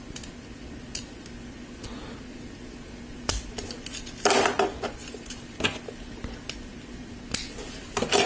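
Small LEGO plastic parts clicking and clattering against each other and the tabletop as tires are handled and pushed onto wheel rims, with louder bursts of clatter about halfway through and again near the end.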